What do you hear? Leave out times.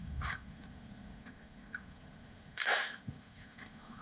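FED 3 35mm rangefinder camera being wound and fired over and over with its back off.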